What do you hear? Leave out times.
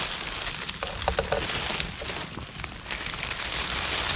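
Dry fallen leaves rustling and crackling as a cat shifts and settles in them.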